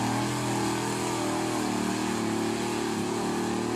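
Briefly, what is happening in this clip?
Lifted Dodge pickup on 44-inch mud tires pulling hard through a mud pit, its engine held at high revs.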